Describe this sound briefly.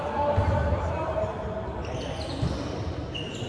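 A basketball bouncing repeatedly on a hardwood gym floor during play, with players' voices ringing through the large hall.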